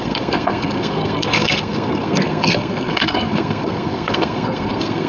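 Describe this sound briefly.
Scattered clicks and knocks of metal bar clamps and hand tools being handled while the inner rim of a grand piano is glued and clamped, over steady background noise.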